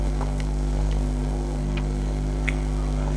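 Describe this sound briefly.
Steady low hum throughout, with scattered small clicks and smacks of eating by hand close to the microphone: fingers on a paper plate, chewing and sipping.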